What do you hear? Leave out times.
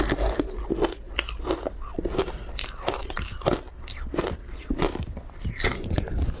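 Close-miked crunching and chewing of crushed ice mixed with matcha and milk powder: a dense, continuous run of crisp cracks and crunches. A wooden spoon scoops through the ice in a plastic bowl between bites.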